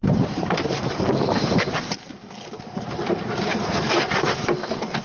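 Irregular knocks and clatter of a lobster pot and gear being handled in a small open boat, with a sharp thump about a third of half a second in, over wind rumble on the microphone.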